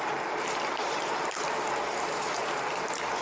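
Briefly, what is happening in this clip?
People eating chicken biryani by hand and chewing, with scattered small clicks from mouths and fingers working the rice, over a steady background hiss.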